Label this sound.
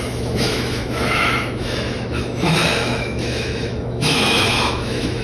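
breathing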